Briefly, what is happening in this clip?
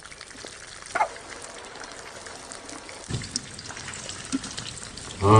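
Shami kababs shallow-frying in hot oil in a pan: a steady, fine crackling sizzle.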